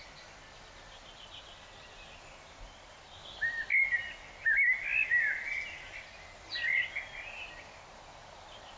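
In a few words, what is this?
bird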